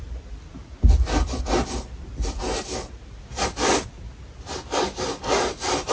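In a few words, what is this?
paintbrush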